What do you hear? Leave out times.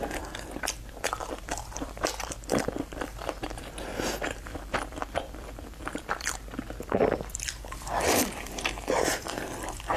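Close-miked biting and chewing of a crusty baked bread roll: irregular crunches and clicks of the crust between the teeth, heard through a clip-on microphone.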